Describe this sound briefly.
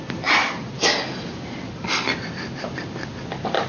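A toddler's short breaths and snorts, about six huffs at irregular intervals, into a plastic bowl held over her face.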